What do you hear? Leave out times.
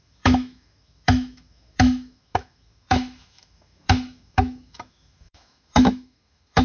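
Machete chopping into the base of an upright bamboo pole.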